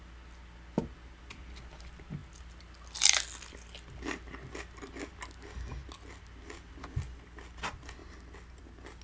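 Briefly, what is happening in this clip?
Crispy fried birria taco being bitten and chewed close to the microphone.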